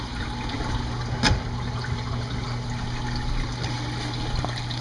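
Water trickling and splashing steadily into a reef aquarium's glass sump from the overflow drain, over a steady low hum. One sharp click comes about one and a half seconds in as the wooden stand's cabinet door is handled.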